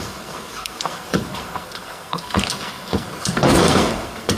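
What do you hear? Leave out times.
Scattered small knocks and rustles of a barefoot person moving on a stage.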